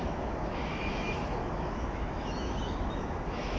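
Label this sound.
bird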